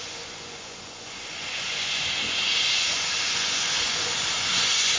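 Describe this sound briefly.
The 110-year-old steam locomotive KA 692 moves off slowly.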